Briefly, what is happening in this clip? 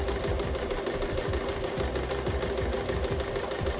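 Domestic electric sewing machine running steadily, its needle stitching through cotton fabric in a fast, even run of strokes over the motor's hum.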